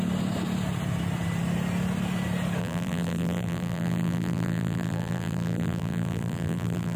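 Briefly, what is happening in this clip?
Motor vehicle engine running steadily, a low drone holding a near-constant pitch.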